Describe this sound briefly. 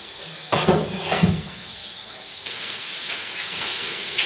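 Scattered metal clanks and knocks from inside a steel cabinet smoker as its grates and racks are handled.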